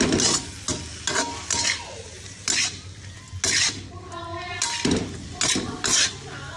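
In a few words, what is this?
spatula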